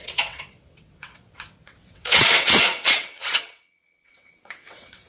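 Cordless DeWalt driver with a socket on an extension undoing the nuts on an engine's stator side cover: a burst of about five loud, sharp clacks about two seconds in, with lighter metallic clicks before and after.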